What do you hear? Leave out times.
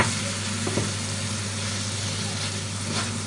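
Pork frying in a pan, sizzling.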